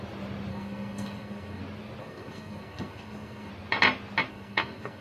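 A quick run of about five sharp clicks and taps against a ceramic bowl, about four seconds in, as a piece of boiled banana is dipped and pushed through ginamos, fermented fish paste. A low steady hum runs underneath.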